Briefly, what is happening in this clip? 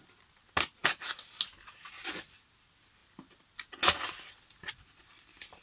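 Scissors cutting open a cardboard box: a handful of short, sharp cutting and tearing sounds with pauses between.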